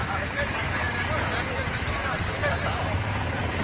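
Indistinct voices talking a little way off, over a steady low rumble.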